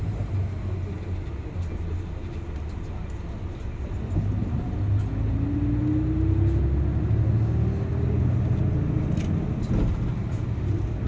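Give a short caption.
City bus heard from inside the cabin, its engine and drivetrain running with a low rumble and a whine that climbs in pitch several times as it gathers speed.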